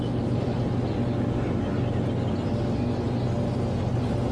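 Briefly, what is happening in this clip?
Aerosol cans of shaving cream being sprayed onto paper plates in short hisses, over a steady machine hum with several held tones.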